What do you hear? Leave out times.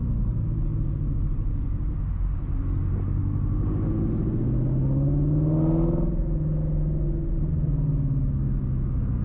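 2016 Shelby GT350's 5.2-litre flat-plane-crank V8, with long-tube headers and a straight-piped exhaust, running under way.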